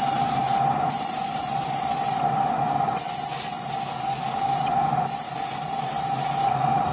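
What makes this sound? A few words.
airbrush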